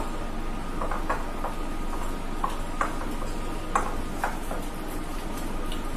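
Metal spoon clinking and scraping against a glass bowl while stirring a thick, crumbly mixture of coconut and milk powder: irregular light ticks, a few a second.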